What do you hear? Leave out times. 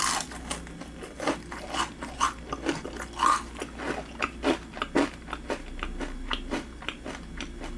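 Biting and chewing of breaded fried shrimp: crisp crunching.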